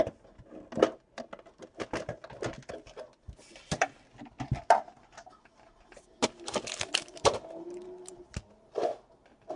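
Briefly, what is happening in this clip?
Hands handling a trading card box and a foil-wrapped card pack: a string of sharp taps and knocks, with a few short crinkly rustles.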